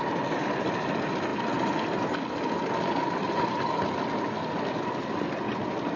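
Small live-steam vertical-boiler model locomotive running steadily, with an even mechanical chuffing and hiss and a steady high note underneath.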